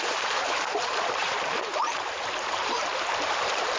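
Shallow river water running over stones, with splashes from bare feet running through the water that stop as the runner reaches the gravel bank.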